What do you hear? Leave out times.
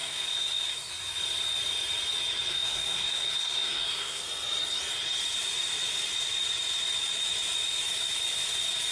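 Hose-fed soldering torch burning with a steady hiss and a high whistling tone while heating a half-inch copper joint on a ball valve for sweating.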